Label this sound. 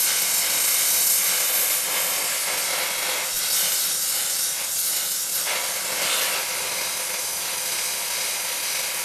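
gas torch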